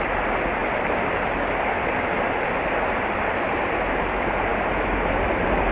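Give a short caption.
A mountain stream running steadily over a small riffle of rocks, an even rush of water.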